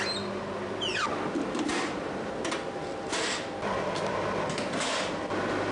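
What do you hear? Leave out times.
A heavy fire door opening and swinging shut.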